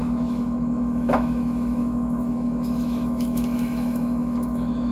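Steady electrical hum at a constant level, with one faint click about one and a half seconds in.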